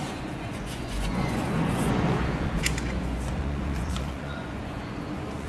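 A few light clicks of small metal injector tools being handled, over a steady low hum.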